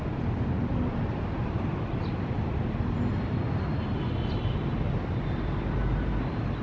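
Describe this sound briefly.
Airbus A321-231's IAE V2500 jet engines at taxi idle: a steady low rumble with a hiss over it.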